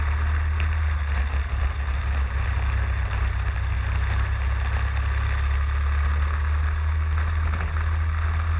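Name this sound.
kart engine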